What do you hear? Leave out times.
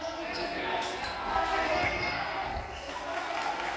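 Live basketball play in a reverberant gym: a ball bouncing on the wooden court, with players' calls and voices echoing in the hall.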